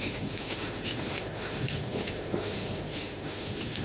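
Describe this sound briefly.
Rustling, crinkling and irregular light tapping made by hand with classroom materials, children imitating nature sounds.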